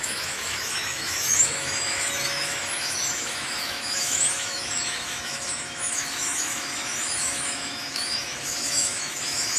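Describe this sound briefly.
A large flock of perched birds chattering, with many high chirps overlapping into a continuous din.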